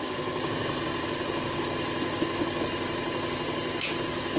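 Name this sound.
electric mixer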